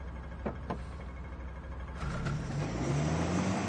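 Car engine running, growing louder about two seconds in with a low, wavering rise in pitch as the car surges up to a sudden stop.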